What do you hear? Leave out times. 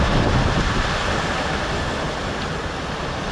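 Semi truck on the road: engine and road rumble with wind buffeting the microphone.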